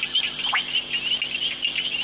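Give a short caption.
Night frog chorus at a waterhole: a dense, rapid high chirping.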